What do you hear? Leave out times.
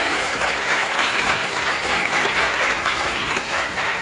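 Audience applauding.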